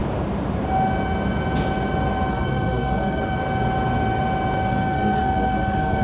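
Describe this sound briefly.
Railway station ambience with a steady rumble of train noise.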